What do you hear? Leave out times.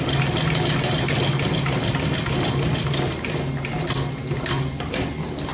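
Homemade magnet crankshaft machine driven by a small 24 V electric motor running steadily, its spinning shaft and flywheels making a fast regular clicking over a steady hum.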